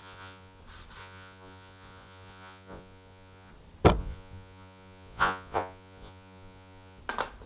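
Whetstones and a plastic whetstone case handled on a wooden workbench: one sharp knock about halfway through, then three lighter clacks.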